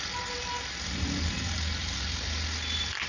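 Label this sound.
frying oil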